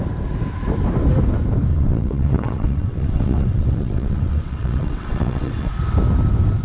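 Wind buffeting the microphone of a motorcycle-mounted camera, with the motorcycle's engine running underneath as it rides along.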